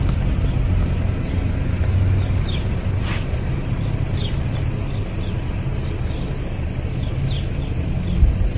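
Small birds chirping outdoors, short falling chirps about one or two a second, over a steady low rumble. One brief scratchy noise sounds about three seconds in.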